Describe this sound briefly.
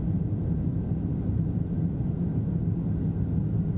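Cabin noise of a Boeing 747-200 in its climb after takeoff, heard from a window seat over the wing: a steady low drone of the Rolls-Royce RB211 turbofans at climb power and the airflow past the fuselage.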